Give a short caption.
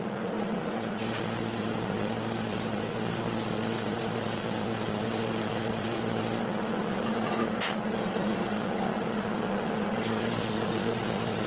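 Shielded-metal-arc (stick) welding with 7018 electrodes.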